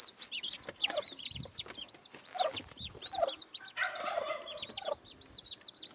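Turkey poults peeping steadily in high, arched chirps, about three a second, as they are picked up by hand. Short lower clucking calls come from the turkey hen now and then, with a louder call about three and a half seconds in, and there is some handling rustle in the straw.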